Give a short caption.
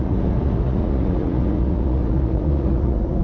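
Car driving along a road, heard from inside the cabin.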